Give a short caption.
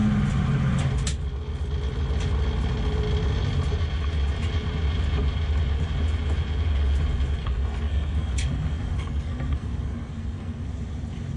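Turbocharged Toyota 2JZ straight-six in a drag-race Celica, heard from inside the cockpit as the car is driven.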